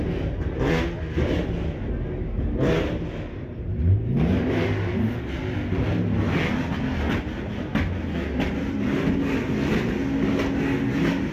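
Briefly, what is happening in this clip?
Car engines running loudly.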